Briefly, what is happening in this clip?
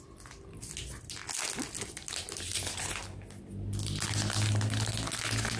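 Plastic chocolate-bar wrapper and inner foil crinkling as the bar is torn open and unwrapped by hand.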